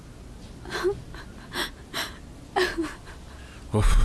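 A woman crying in several short gasping sobs and whimpers, then a louder dull thud about four seconds in.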